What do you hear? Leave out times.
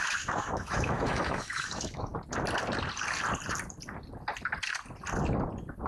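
Sea water splashing and sloshing in loud, irregular bursts.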